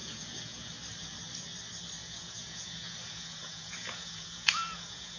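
Steady high insect chorus with a few faint ticks. About four and a half seconds in there is one sharp click, followed at once by a short high squeak.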